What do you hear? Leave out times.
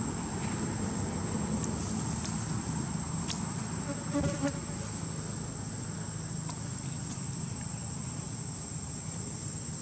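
Insects droning in a steady, high-pitched whine over a low hum.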